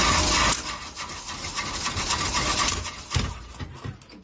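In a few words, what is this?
truck engine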